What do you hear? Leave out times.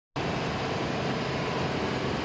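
Wide belt sander running: a loud steady hiss and motor noise.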